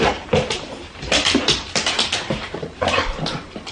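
Dog whimpering in a series of short, irregular whines, quieter near the end.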